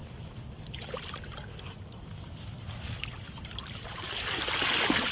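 Water sloshing and splashing at the water's edge over a steady low rumble, swelling into a louder rush of splashing about four seconds in.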